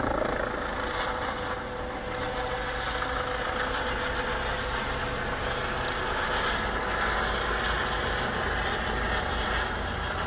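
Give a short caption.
Medical helicopter taking off from a rooftop helipad and flying overhead.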